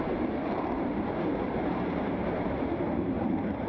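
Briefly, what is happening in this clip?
F/A-18C Hornet's twin General Electric F404 turbofans at high power as the jet takes off and flies past.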